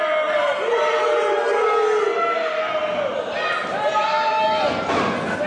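People in a hall shouting a series of long, drawn-out calls, one after another, over crowd noise.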